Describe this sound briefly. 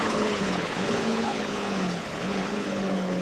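Race car engine heard from inside the cockpit, at hard throttle with its pitch climbing through the gears. It drops sharply several times as the driver brakes and shifts down for corners.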